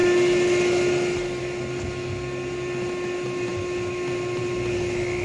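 Shop vac running with a steady, even whine while a drill with a half-inch bit bores into a plastic intake manifold, enlarging the hole for an IAT sensor. The sound is loudest at first and settles within about a second and a half.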